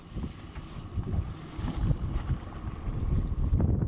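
Wind buffeting the microphone in gusts, a rumbling noise with a few faint clicks and knocks in it.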